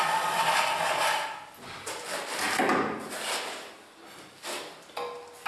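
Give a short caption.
Irregular knocks, taps and scraping of a spirit level and corner straightedge being pressed, shifted and tapped against a freshly plastered wall corner while it is set plumb.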